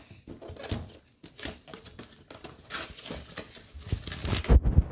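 A cardboard toy box being opened by hand, its flaps and packaging rustling and scraping in short irregular bits, with a couple of low thumps near the end.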